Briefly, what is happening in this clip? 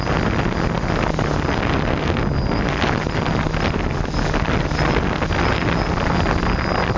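Multirotor drone's electric motors and propellers humming, with a steady high whine above.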